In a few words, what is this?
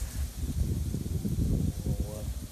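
wind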